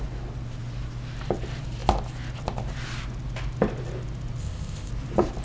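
Gloved hands handling a small vinyl toy figure on a desk: a few light, separate taps and clicks as it is picked up, turned and set down, and a short crackly rub about two-thirds of the way through, over a steady low hum.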